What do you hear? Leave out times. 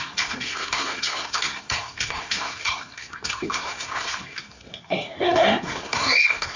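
A toddler slapping and splashing bathwater in a tub with his hands.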